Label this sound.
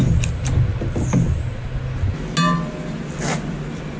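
steel plate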